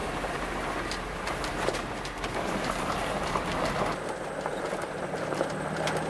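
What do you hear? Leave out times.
Off-road vehicle driving along a rough forest road.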